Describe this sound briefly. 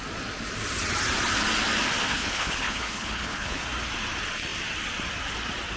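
A car passing on a rain-wet street.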